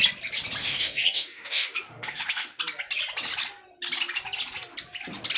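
A flock of budgerigars chattering and warbling in rapid, overlapping bursts, with brief lulls between them.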